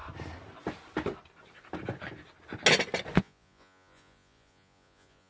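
A man making loud, ragged panting and breathy vocal noises, which stop abruptly about three and a half seconds in. The rest is near silence with a few faint ticks.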